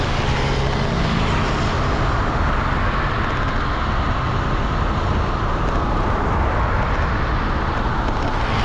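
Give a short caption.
Road traffic noise: a continuous low rumble of vehicles, with a few brief swells of tyre and engine hiss as vehicles pass.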